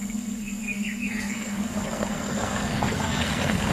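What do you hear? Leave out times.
A rushing, hissing noise that slowly swells louder over a low steady hum.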